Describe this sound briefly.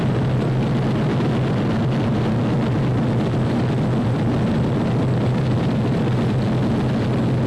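B-25 Mitchell bombers' twin Wright R-2600 radial piston engines running steadily, a loud even engine noise with a strong low hum, as the planes taxi.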